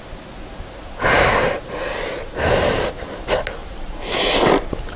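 Spaghetti slurped into the mouth in three drawn-in slurps about a second and a half apart, the last the loudest, with a couple of light clicks between them.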